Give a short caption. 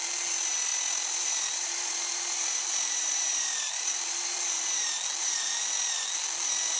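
Electric drill used as a homemade wood lathe, running at speed and spinning a wooden workpiece. Its whine dips slightly in pitch now and then as sandpaper is pressed to the wood.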